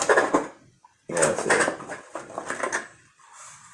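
Cardboard game box being handled and turned over, with a low murmured voice, in uneven stretches that stop for a moment about a second in and again near the end.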